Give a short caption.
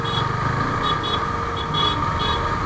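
Motorcycle engine running while riding in slow city traffic, with steady road and traffic noise.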